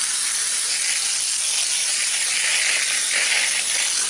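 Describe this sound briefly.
A jet of water from a hose spraying onto an aluminium ant-nest cast, washing the soil off.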